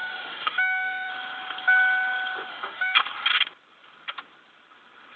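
A chime-like pitched note struck three times, about a second apart, each ringing down slowly, then a short cluster of clicks.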